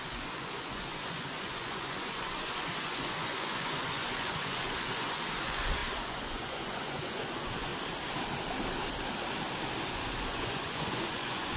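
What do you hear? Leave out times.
Waterfall with a good flow of water, falling and splashing in a continuous rush.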